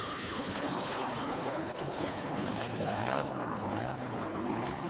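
Small off-road vehicle engines running on the ice. In the second half, one engine's pitch rises and falls several times as it is revved on and off.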